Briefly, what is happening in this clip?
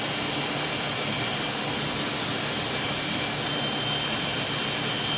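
Electric hair clippers buzzing steadily as they cut short hair.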